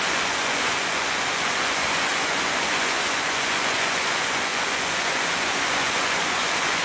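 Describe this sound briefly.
Heavy rain falling steadily through tree foliage: an even, unbroken hiss.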